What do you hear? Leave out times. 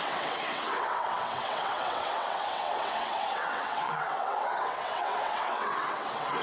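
Matterhorn Bobsleds ride car rolling along its steel track, with a steady loud rattle.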